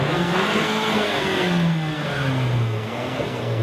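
A car engine revving as the car drives past. Its pitch climbs in the first second, then falls steadily over the next two seconds.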